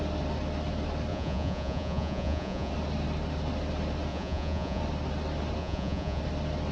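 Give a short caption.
Cessna 152's four-cylinder Lycoming engine and propeller running steadily at cruise, heard from inside the cabin as a constant drone.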